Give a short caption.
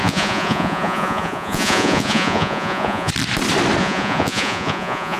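Professional aerial firework shells bursting overhead.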